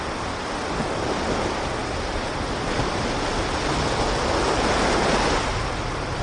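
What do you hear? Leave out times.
Ocean surf washing onto a beach.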